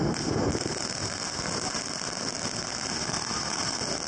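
Ground fountain firework crackling: a dense, steady hiss of fine crackles that starts about a second in, with a single sharp pop just before it.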